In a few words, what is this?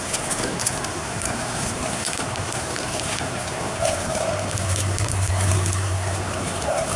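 pigeon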